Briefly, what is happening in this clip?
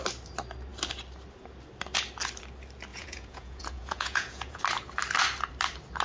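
Foil wrapping of a Kinder Joy egg crinkling and its foil seal being peeled off the plastic capsule by hand, in clusters of sharp crackles with quieter gaps between.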